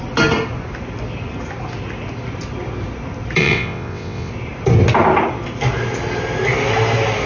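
Clinks and knocks of a bowl and its attachment being set in a stand mixer, the loudest about four and a half seconds in. Then the mixer's motor starts, whirring steadily as it beats egg whites, its pitch stepping up a little near the end.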